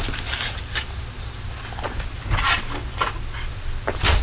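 Scattered light clicks, knocks and rustles of objects being handled and set down at a desk, over a steady low hum.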